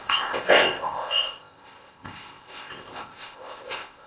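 Clinks and knocks of the metal plates on a pair of small adjustable dumbbells being handled, a few sharp strikes with a brief ring in the first second and a half, then softer shuffling movement.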